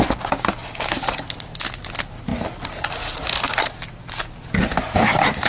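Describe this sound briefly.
A cardboard trading-card mega box being torn open and its wrapped card packs pulled out and set down: irregular tearing, crinkling and crackling of cardboard and pack wrappers, with many sharp clicks.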